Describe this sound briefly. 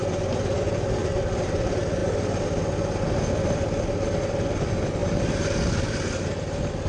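Baja 200cc motorbike engine running at a steady speed while being ridden, with no big revs.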